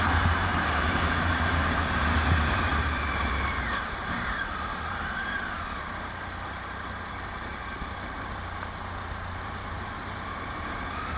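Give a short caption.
Motorcycle engine running as the bike is ridden, with road and wind noise.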